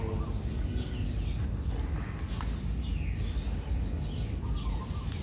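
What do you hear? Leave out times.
Outdoor ambience: birds chirping now and then over a steady low rumble.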